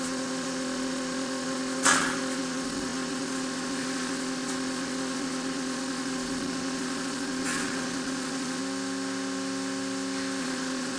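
Steady hum of a beam load-test rig, several tones held level throughout. A single sharp click sounds about two seconds in, with two fainter clicks later.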